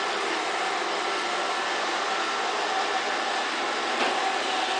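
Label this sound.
robot vacuum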